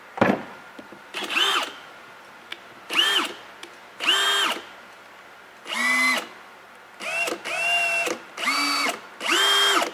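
A battery clicks onto a Ryobi HP 18V brushless high-torque impact wrench, then the wrench is run in about eight short trigger pulls at varying speeds. Each is a brief motor whine that spins up and down, spinning freely without load, so there is no hammering, as it is test-run after being reassembled.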